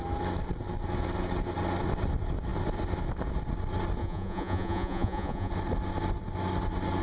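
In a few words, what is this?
boat engine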